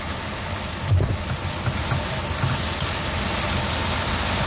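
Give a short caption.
Shishito peppers sizzling in a soy-sauce glaze in a frying pan, stirred with a wooden spatula.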